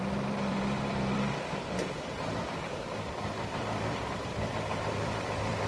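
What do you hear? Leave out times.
Off-road vehicle engines revving up and down under load while driving through deep mud and water, over a steady hiss of churning water.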